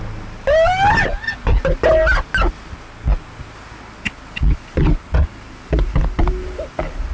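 Live improvised experimental rock thinning out to sparse, effects-processed squeals and upward pitch slides that sound animal-like, with a few low thumps and quiet gaps between them.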